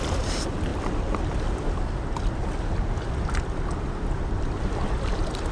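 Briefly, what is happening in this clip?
Steady wind rumble on the microphone, with a few faint clicks from handling a small walleye and the fishing gear.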